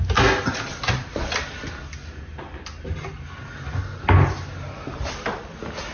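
Wooden bathroom vanity cabinet doors being shut: a sharp knock about half a second in, a few lighter clicks of the latches and hardware, then another loud knock about four seconds in.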